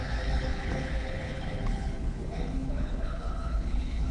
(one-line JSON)
{"title": "Julián de Obregón, Obregon, León, Gto. - Entrando a una vecindad y caminando por sus pasillos.", "date": "2021-11-29 13:38:00", "description": "Entering a neighborhood (called \"vecindad\" in Mexico) and walking through its corridors.\nI made this recording on November 29, 2021, at 1:38 p.m.\nI used a Tascam DR-05X with its built-in microphones and a Tascam WS-11 windshield.\nOriginal Recording:\nType: Stereo\nEsta grabación la hice el 29 de noviembre de 2021 a las 13:38 horas.", "latitude": "21.13", "longitude": "-101.69", "altitude": "1808", "timezone": "America/Mexico_City"}